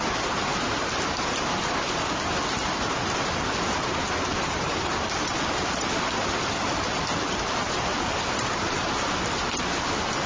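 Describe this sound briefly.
Steady rain falling, with scattered individual drops ticking.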